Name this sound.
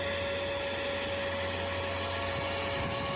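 diesel railcar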